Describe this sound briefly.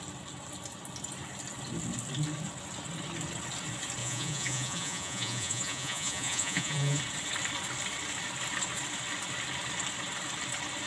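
Hot cooking oil sizzling and bubbling steadily in a pan on a gas stove as breaded meat deep-fries.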